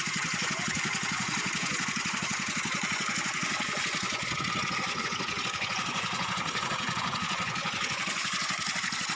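A small engine running steadily with a fast, even beat, under the continuous splash of water jets pouring into a tank of water.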